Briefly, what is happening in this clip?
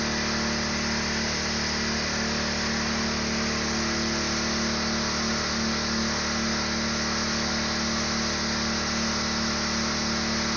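Gas-engine pressure washer running steadily at full throttle, with the loud hiss of its high-pressure spray hitting concrete.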